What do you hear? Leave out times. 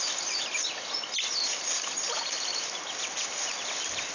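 Chicks peeping in quick, high chirps.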